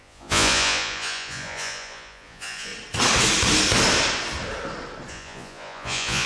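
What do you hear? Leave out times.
Boxing gloves punching a leather double-end ball: several sharp thuds at uneven intervals, each trailing off in the echo of the gym.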